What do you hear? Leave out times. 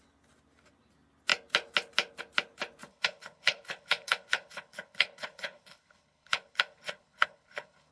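Kitchen knife dicing an onion on a wooden cutting board.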